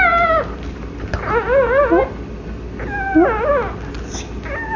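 Newborn puppy crying: about four short, high-pitched, wavering squeals, each under a second, that carry from where the pup lies apart from its mother.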